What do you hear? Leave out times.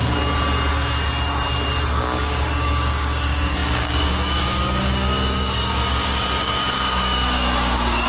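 Turbine-powered Whiplash 700 RC helicopter in flight.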